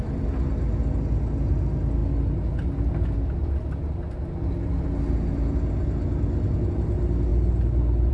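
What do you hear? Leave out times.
Steady low rumble of a truck's engine heard from inside the cab while driving in traffic, the engine note shifting a little now and then.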